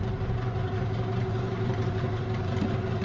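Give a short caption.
A boat's engine running steadily at a constant speed, a continuous even hum.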